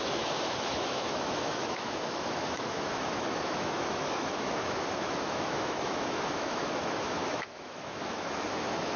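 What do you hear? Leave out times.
Steady rush of flowing river water.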